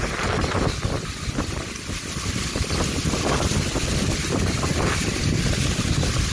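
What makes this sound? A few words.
wind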